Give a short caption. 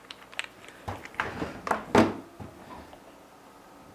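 Electric drill motor running steadily while it spins a twisted pair of Cat5 data wires to untwist them.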